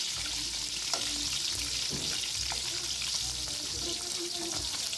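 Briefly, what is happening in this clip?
Butterflied milkfish (bangus) frying in hot oil in a wok: a steady sizzle.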